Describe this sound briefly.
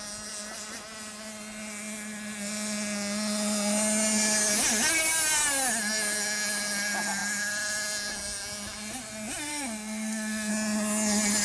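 Pro Boat Shockwave 36 RC boat's .32 nitro engine running at speed with a steady high-pitched whine.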